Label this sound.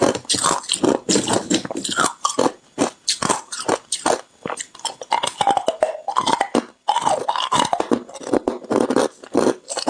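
ice chewing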